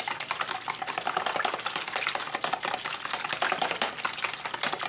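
Fork whisking a raw egg batter in a plastic bowl: quick, irregular clicking of the fork against the bowl with a wet slapping of the batter.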